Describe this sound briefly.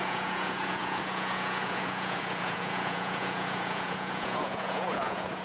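Motorbike engine of a tuk-tuk running steadily under way, heard from the passenger carriage, with street traffic around.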